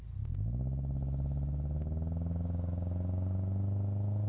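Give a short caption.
Subaru Crosstrek's flat-four engine heard through a Nameless Performance 5-inch muffler while driving.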